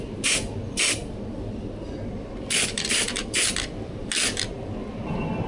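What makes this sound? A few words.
spray paint can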